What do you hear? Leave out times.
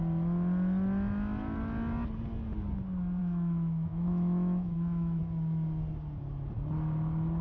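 Honda S2000's four-cylinder engine heard from the open cockpit, its revs rising and falling over and over as the car accelerates and lifts on and off the throttle through an autocross course.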